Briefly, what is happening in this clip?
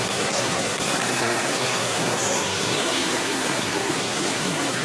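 Steady rushing of water, with brief high bird chirps now and then.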